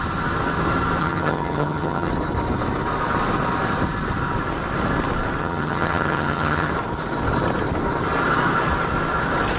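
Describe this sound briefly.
Freshly rebuilt D8 50 cc two-stroke single-cylinder moped engine running steadily under load while riding, pulling well.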